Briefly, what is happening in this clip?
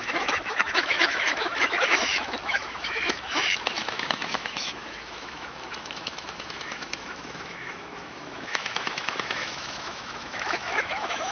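A flock of mallard ducks quacking, many short calls in quick succession.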